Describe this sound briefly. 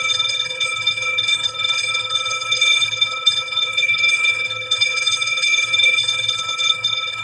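Electric burglar alarm bell ringing without a break, its metal gong giving several high pitches at once with a rapid, even rattle.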